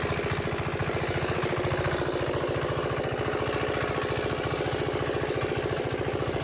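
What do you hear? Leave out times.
Single-cylinder Z170F diesel engine driving a generator, running steadily at an even speed with the rapid regular beat of its firing strokes.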